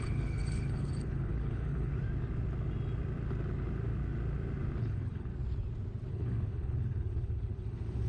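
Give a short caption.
Motorcycle engine running steadily while riding along a street, with wind and road noise.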